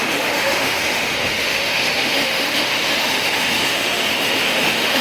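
Toy train running around its track: the small motor and gears whirring steadily as it circles.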